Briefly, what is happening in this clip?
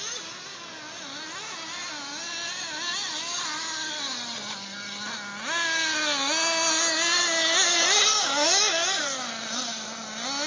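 RC buggy's motor running hard around a dirt track, its pitch rising and falling with the throttle.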